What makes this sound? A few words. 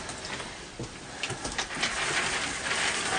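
pouring kibble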